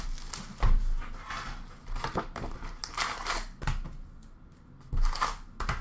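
Plastic wrap crinkling and a cardboard hockey card box being handled as it is opened and its packs pulled out: irregular rustling with a few louder bursts, one near the start, one about half a second in and one near the end.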